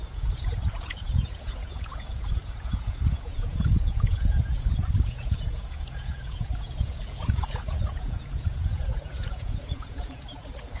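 Small waves lapping and trickling at the water's edge, under a gusty wind rumble on the microphone.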